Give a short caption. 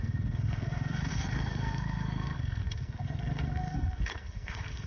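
Hands sloshing and squelching in shallow muddy water as fish are groped for, over a steady low motor rumble with a faint whine that rises in pitch.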